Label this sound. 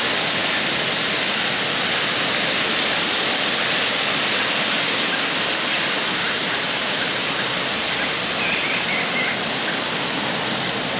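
dam spillway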